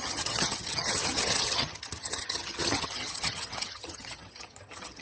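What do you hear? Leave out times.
Crinkling and rustling of wrapping being handled as a necklace is unwrapped by hand.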